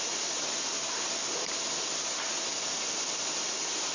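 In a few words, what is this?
hiss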